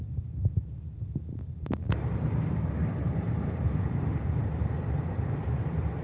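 Boat engine running with a steady low rumble, with a few sharp knocks in the first two seconds and wind noise on the microphone building from about two seconds in.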